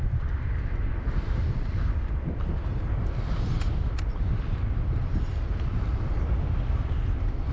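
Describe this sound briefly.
Wind buffeting a moving bike-mounted camera's microphone during a ride, a steady low rumble throughout.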